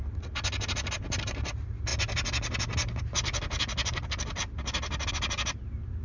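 Scratch-off lottery ticket being scraped with a small metal-tipped scraper: a rapid run of rasping strokes as the coating comes off the numbers, broken by a couple of short pauses.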